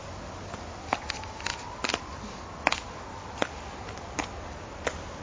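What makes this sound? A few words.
footsteps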